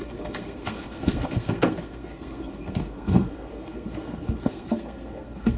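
Styrofoam shipping boxes being handled: a lid pushed shut and the boxes shifted, giving several low squeaky rubs and knocks, the loudest about a third of the way in and again about halfway.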